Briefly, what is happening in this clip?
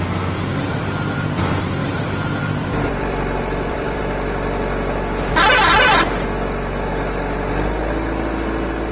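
Truck engine running steadily.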